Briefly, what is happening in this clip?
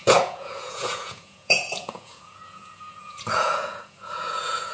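A man gasping and breathing hard in a series of sharp, noisy breaths.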